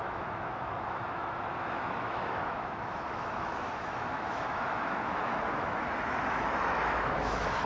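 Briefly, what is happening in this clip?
Motorway traffic: a steady wash of tyre and engine noise from passing cars and lorries, swelling and easing as vehicles go by.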